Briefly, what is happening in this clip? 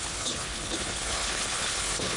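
Kurma spice paste with lemongrass sizzling steadily in hot oil in a wok.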